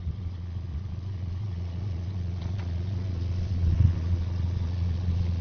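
Small car's engine idling steadily, a low even hum, with a brief low knock about three and a half seconds in.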